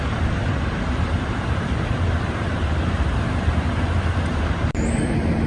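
Steady low rumble of a ship's machinery on deck, with a noisy hiss over it. It drops out for an instant about five seconds in, and a steady hum joins after.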